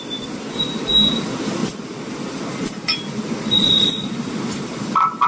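Dry split moong dal poured from a glass bowl into a steel mixer-grinder jar: a hiss of sliding grains with short squeaks and clinks of glass on the steel, and a few louder clinks near the end.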